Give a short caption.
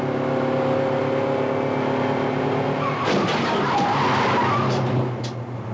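Car-chase vehicle sound: an engine running steadily at speed.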